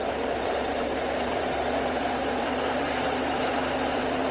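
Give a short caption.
Heavy truck accelerating through about five gear changes, heard from under the chassis by the rear axle: the low engine note breaks off briefly at each shift. A drivetrain whine climbs slowly in pitch as road speed builds, over steady road noise that grows louder.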